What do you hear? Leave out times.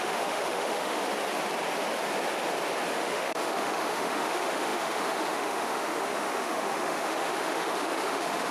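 Shallow river flowing over rocks: a steady, unbroken rush of water.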